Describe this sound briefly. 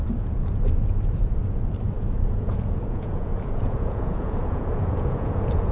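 Steady low rumble of wind and water on an open fishing boat.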